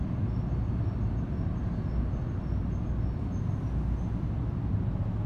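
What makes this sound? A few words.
ambient noise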